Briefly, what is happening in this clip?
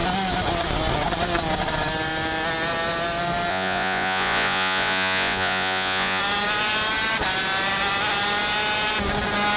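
Onboard sound of a superkart's Yamaha TZ250 two-stroke racing engine at full race pace.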